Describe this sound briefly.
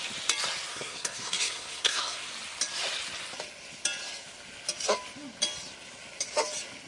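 Ridge gourd pieces frying in a metal kadai with a steady sizzle, while a spatula stirs them, scraping and knocking sharply against the pan many times.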